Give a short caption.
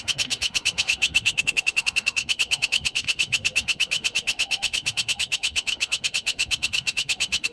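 Walang kecek, a green katydid (bush cricket), stridulating in one continuous train of rapid, evenly spaced high-pitched pulses.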